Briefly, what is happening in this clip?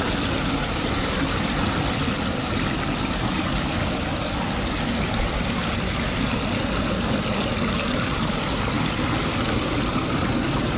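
Floodwater pouring down through a steel grate storm drain: a steady rush of running water.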